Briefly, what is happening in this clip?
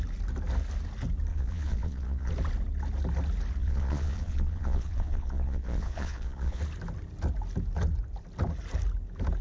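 Water rushing and splashing along the hull of a moving sea kayak, with wind rumbling on the microphone.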